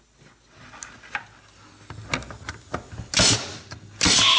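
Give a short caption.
Light knocks and clicks of small wooden pieces being handled in a jig.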